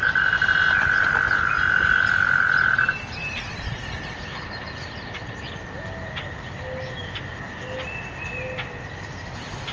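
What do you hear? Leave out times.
Pond-side ambience of birds giving short repeated chirps.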